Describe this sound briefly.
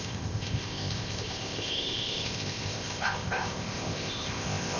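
Steady road-traffic noise.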